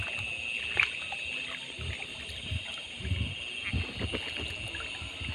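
Water sloshing and splashing in irregular low thuds as someone wades through shallow water, over a steady high-pitched drone.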